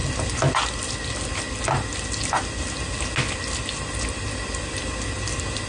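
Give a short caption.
Seasoned pork being stir-fried in a nonstick pan with a wooden spatula: a low, steady sizzle and stirring, with about six sharp knocks of the spatula against the pan.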